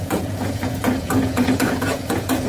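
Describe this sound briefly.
Wire whisk stirring butter and flour into a roux in a small pan on the stove, its wires clicking and scraping against the pan, with a faint sizzle from the hot butter.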